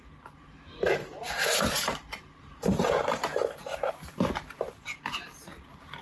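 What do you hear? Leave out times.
Cardboard inserts of a laptop box being handled: irregular sliding, scraping and sharp taps of the cardboard.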